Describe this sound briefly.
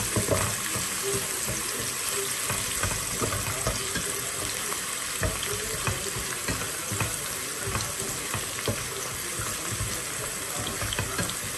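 Onions and garlic paste frying in hot oil in a pan, sizzling steadily, with scattered clicks of a spoon stirring against the pan.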